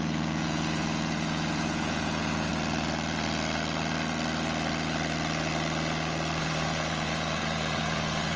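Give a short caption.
Older green Deutz tractor's air-cooled diesel engine running at a steady, unchanging pitch while it drags a tractor-pulling sled.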